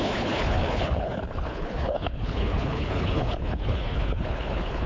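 Sea surf washing and foaming over the shore rocks close by, with wind buffeting the microphone.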